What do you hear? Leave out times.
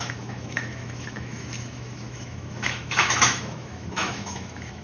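Scattered rustling and light knocks of cardboard craft pieces being handled.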